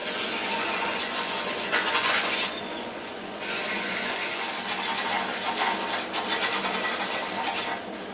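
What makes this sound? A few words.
sandpaper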